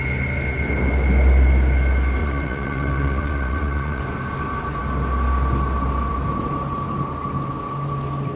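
Suspense drone from a horror film soundtrack: a low rumble that swells and fades, with a few high, steady tones held over it. The lower of those tones steps down in pitch about two seconds in.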